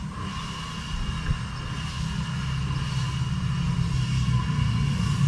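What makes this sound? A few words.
engine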